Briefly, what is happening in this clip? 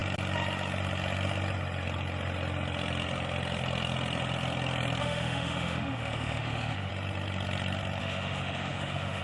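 An engine running steadily at an even pitch.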